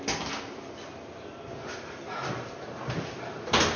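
A few scattered knocks and rattles, then a louder bang near the end, as a person leaves a small karaoke booth and handles its door.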